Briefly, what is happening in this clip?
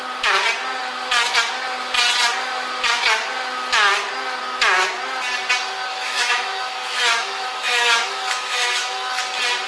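Handheld electric power tool cutting into a large hardwood timber block.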